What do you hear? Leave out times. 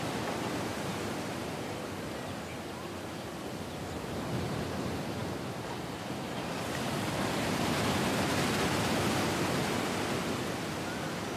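Ocean waves washing in and drawing back.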